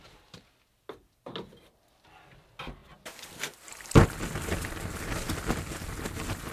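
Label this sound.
file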